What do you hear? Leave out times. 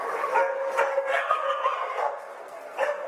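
Many dogs barking at once, a dense overlapping din of many voices.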